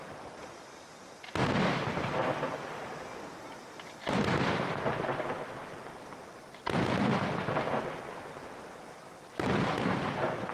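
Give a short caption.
Aerial firework shells bursting one after another.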